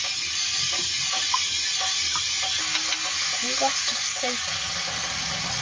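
A steady hiss, with faint voices briefly a little past halfway.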